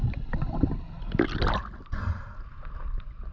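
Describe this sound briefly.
Water gurgling and sloshing around a camera at and just below the sea surface, with sharp splashes.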